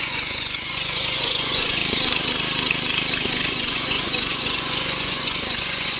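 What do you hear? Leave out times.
Mini power tiller's petrol engine running steadily under load with a rapid pulsing beat as its rotary tines dig through soil.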